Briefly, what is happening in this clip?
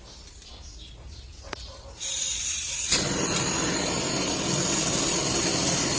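Handheld butane flame gun burning with a steady hiss as it toasts bread in a grill pan.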